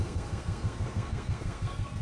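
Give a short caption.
Royal Enfield Bullet Electra 350's single-cylinder engine idling through an aftermarket exhaust with a steady stream of firing pulses, swelling a few times as it is revved lightly.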